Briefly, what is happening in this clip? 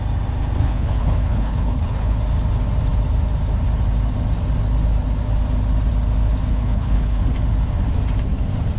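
Semi truck's diesel engine and road noise heard from inside the cab while driving: a deep, steady rumble that holds at cruising speed.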